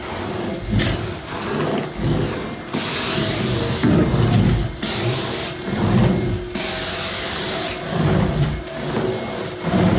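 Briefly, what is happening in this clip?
Carpet extraction machine with its vacuum motors whining steadily as the cleaning wand is drawn across the carpet.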